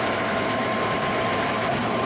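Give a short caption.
Metal lathe running steadily under power feed while a pinch-type knurling tool's rollers press a diamond knurl into a spinning free-machining steel rod lubricated with cutting oil.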